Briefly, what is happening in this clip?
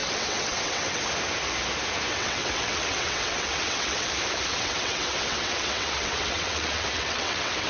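Shallow creek water running steadily over a stony bed.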